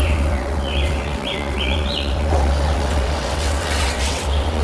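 A bird singing a quick run of short chirps in the first two seconds or so, each note a little higher than the last, over a steady low rumble. A few faint clicks or rustles follow later.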